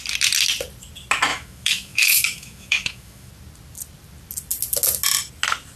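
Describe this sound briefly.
A hard plastic toy airplane being handled and opened.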